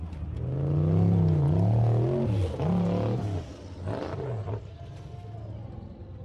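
Formula Offroad buggy's high-powered engine revving hard, its pitch rising and falling several times in quick succession as the wheels fight for grip on the steep sand hill, then dropping to a quieter steady running about four to five seconds in.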